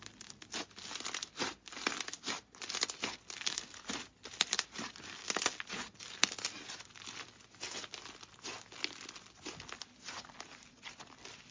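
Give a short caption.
Hands squishing, pressing and stretching a soft clay slime, giving dense, irregular crackles and tearing sounds as the slime pulls apart.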